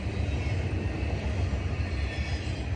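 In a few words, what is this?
freight train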